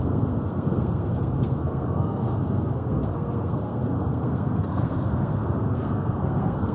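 Wind buffeting the microphone: a steady low rumbling noise.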